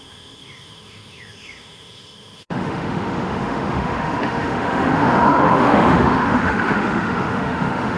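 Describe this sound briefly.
A few short bird calls sliding downward, over a faint steady high hum.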